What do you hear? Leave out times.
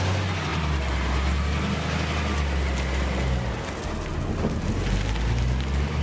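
Volvo L120F wheel loader's six-cylinder diesel engine running as the loader drives about, its pitch rising and falling as the revs change.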